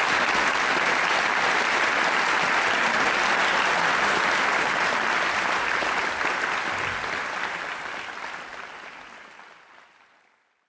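Concert audience applauding after an orchestral piece. The applause is steady at first, then fades gradually to silence about ten seconds in.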